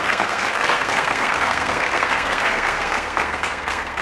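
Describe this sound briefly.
Handling noise.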